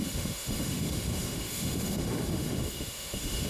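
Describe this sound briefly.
450-size electric RC helicopter hovering, its motor and rotor giving a steady high whine made of several held tones.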